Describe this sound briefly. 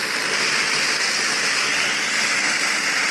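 Tractor driving an F.lli Merlini M60 manure spreader, its two vertical beaters flinging manure.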